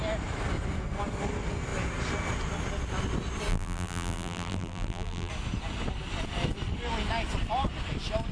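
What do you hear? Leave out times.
A man talking on a city street, with a steady low rumble of wind on the microphone and passing traffic under his voice.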